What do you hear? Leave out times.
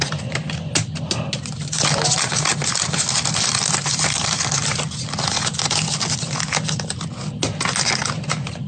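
Paper banknotes rustling and crinkling as bills are pulled from cash envelopes, shuffled through and laid onto piles, with many irregular crisp snaps and flicks of paper, over a faint steady low hum.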